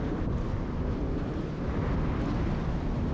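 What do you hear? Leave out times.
Wind buffeting the microphone: a steady low rumble.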